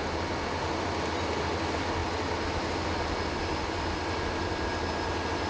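Steady low rumbling drone with faint steady hums, as of fire engines' diesel engines and pumps running.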